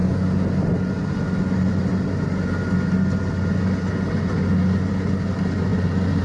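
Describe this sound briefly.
Kubota DC-70 Plus rice combine harvester running under load while cutting and threshing rice: a steady, loud diesel engine drone with the whir of the threshing machinery.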